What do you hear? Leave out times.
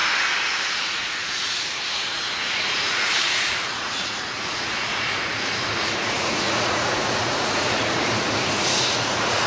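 Lockheed L-1011-500 TriStar's three Rolls-Royce RB211 turbofans running at taxi power as the jet rolls past close by.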